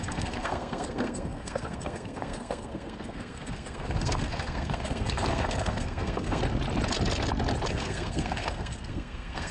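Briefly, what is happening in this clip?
Mountain bike riding downhill over a loose dirt and stony trail: tyres crunching over gravel and the bike rattling with many small knocks, over a steady rush of wind on the microphone.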